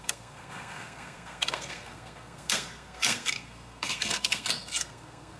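Irregular metallic clicks and clacks of a screwdriver and hands working a rear drum brake's shoes, return springs and adjuster hardware. They come in scattered strikes, with a quick cluster of clacks about three and a half seconds in.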